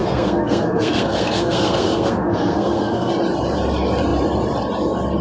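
Soapy scrub sponge rubbed and squeezed against the bottom of a plastic tub of sudsy water, a continuous wet rubbing sound.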